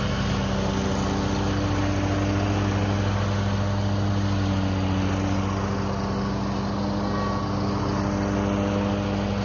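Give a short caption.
Lawn mower engine running steadily under load.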